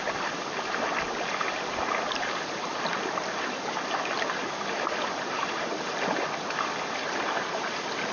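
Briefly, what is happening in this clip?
Upper Volga river water lapping and rippling against a grassy bank, a steady watery rush.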